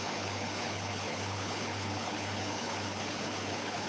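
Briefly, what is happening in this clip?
BHEL steam turbine-generator set running: a loud, steady deep hum under an even rushing machine noise.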